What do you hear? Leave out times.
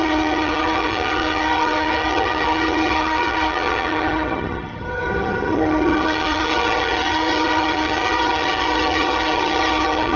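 EMD diesel locomotive's multi-chime air horn sounding four long blasts for a grade crossing, the last two split by only a brief break.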